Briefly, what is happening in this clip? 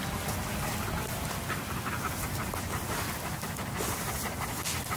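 German shepherd dog panting steadily, with scattered light clicks throughout.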